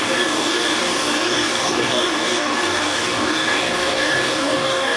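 Pressure washer running steadily with a snow foam lance attached, its motor and pump giving a constant whine over the hiss of the foam spray.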